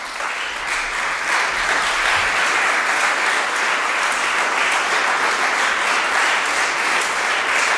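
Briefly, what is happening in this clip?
Audience applauding.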